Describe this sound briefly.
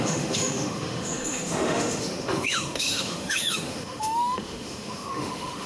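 Young long-tailed macaques squeaking and chirping in short, high calls, some rising in pitch.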